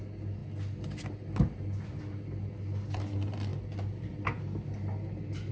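CCP 650E creasing machine running with a steady low hum, with a few sharp clicks and knocks. The loudest click comes just under one and a half seconds in.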